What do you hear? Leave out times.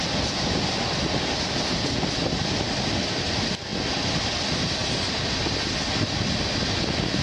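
Freight train of tank cars rolling past at speed: a steady, loud rolling rumble of steel wheels on the rails.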